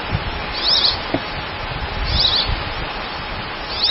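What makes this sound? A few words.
bird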